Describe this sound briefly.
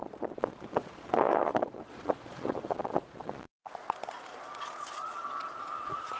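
Steady wind noise on the microphone aboard a small sailboat under sail.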